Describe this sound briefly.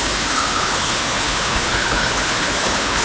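Steady rushing noise of falling or running water, even throughout, with a few faint, short high tones over it.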